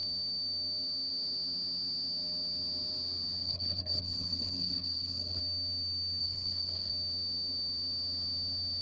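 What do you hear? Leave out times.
CNC mill spindle and end mill cutting a keyway in a shaft under flood coolant: a steady high whine over the hiss of coolant spray.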